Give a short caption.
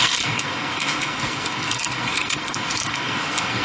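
Small screwdriver and screws being worked into a plastic controller mount by hand.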